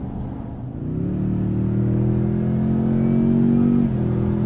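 2022 Toyota Tundra 1794's twin-turbo V6 hybrid powertrain under hard acceleration, heard from inside the cabin. The engine note jumps up sharply about a second in as the throttle goes down, then climbs steadily. It dips briefly about four seconds in as the automatic transmission upshifts.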